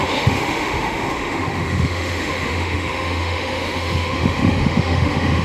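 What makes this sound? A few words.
combine harvester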